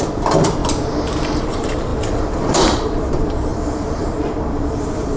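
Metal drawer of a Matco tool service cart being unlatched and pulled open on its slides, with small clicks at first and a sharp clack about two and a half seconds in.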